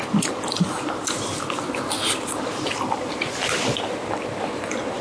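Chewing and wet mouth sounds from eating a soft cream-and-fruit salad, with small clicks scattered throughout.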